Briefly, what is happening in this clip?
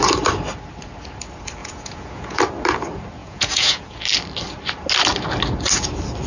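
Small hard plastic toy pieces handled by fingers, with scattered sharp clicks and taps and a few short scratchy rustles.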